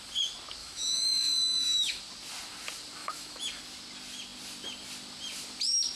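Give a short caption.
Brown-eared bulbul calling: a few short, high notes.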